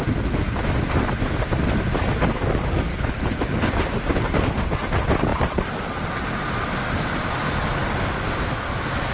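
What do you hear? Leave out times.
Heavy wind buffeting on the microphone while riding an electric skateboard at about 45–50 km/h, over a low rumble of the board's wheels on asphalt.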